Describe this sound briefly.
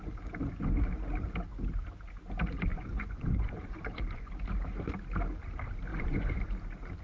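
Kayak paddling: water splashing and lapping with paddle strokes, heard from water level.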